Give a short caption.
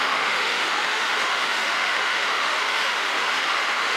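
A train passing at speed close by.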